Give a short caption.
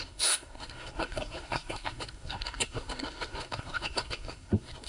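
Person eating spicy soup noodles.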